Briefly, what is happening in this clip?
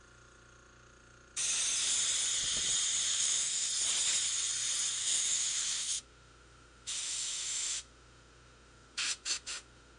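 Pressurised spray hissing in repeated bursts.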